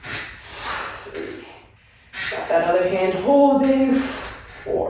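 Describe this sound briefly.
A man breathing hard with effort while pressing dumbbells.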